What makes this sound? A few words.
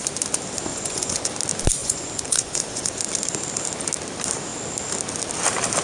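tearing fibre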